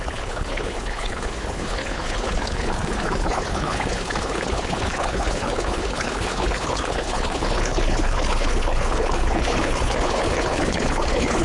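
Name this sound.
water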